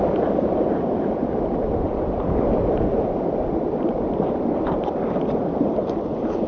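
Steady rushing of river water, with a few faint clicks in the second half.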